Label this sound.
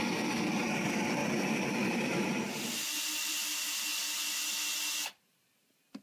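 cordless drill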